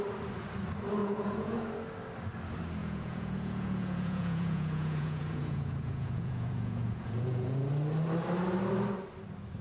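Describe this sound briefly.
BMW Z4 roadster engine under way, revving up and falling back again and again as the car accelerates and slows through bends.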